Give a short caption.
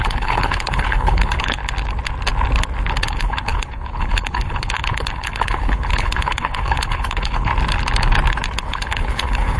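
Mountain bike ridden over a loose gravel track, picked up by a camera mounted on the bike. A steady rumble of wind and tyres runs throughout, with constant rattling and small jolts from the rough surface.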